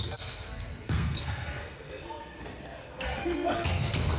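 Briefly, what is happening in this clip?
Indoor volleyball being played: irregular thuds of the ball struck by players' forearms and hands and bouncing on the hardwood gym floor, echoing in a large hall.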